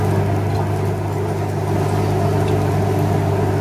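Eggs frying gently in a pan on low heat: a faint even hiss under a steady low hum.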